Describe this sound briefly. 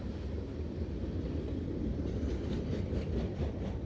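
Freight cars of a mixed freight train (covered hoppers, tank cars, boxcars) rolling past, their wheels rumbling steadily on the rails.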